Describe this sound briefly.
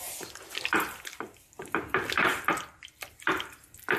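A hand squeezing and turning chicken pieces in a thick yogurt and spice marinade in a glass dish.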